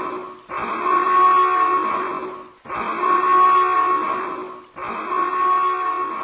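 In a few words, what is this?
bell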